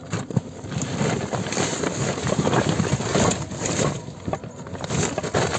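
Rustling and crinkling of a backpack being handled against the tent floor, with scattered small clicks and one sharp knock a little over halfway through.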